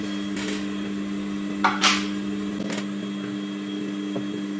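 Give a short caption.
A steady low electrical hum.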